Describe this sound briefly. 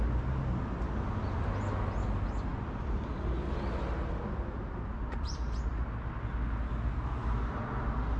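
Road traffic.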